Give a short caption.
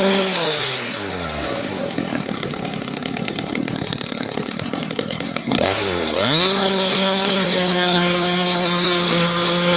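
Gas chainsaw revving up from idle and cutting through a log at full throttle, its pitch dipping again and again as the chain bogs in the wood.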